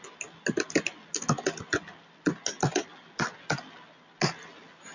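Typing on a computer keyboard: an irregular run of key clicks that stops about four and a half seconds in.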